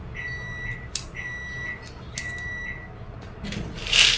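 BBs being thumbed one by one into a WE M92 gas pistol's metal magazine, with a sharp click about every second as each round is pushed in. Three short, steady high beeps sound between the clicks, and there is some handling noise near the end.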